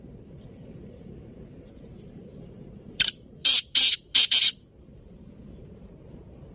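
Black francolin (kala teetar) calling: a quick series of about five loud, harsh, scratchy notes packed into about a second and a half, starting about three seconds in.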